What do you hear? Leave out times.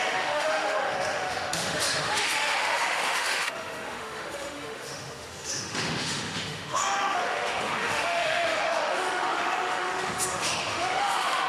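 Futsal ball being kicked and bouncing on a wooden sports-hall floor, echoing in the hall, amid voices calling out from players and spectators.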